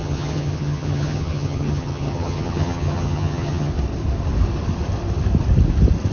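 Wind buffeting the microphone: a gusty low rumble that swells and falls, strongest near the end.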